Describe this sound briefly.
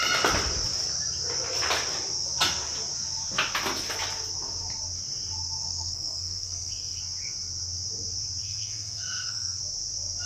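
Steady high trilling of crickets.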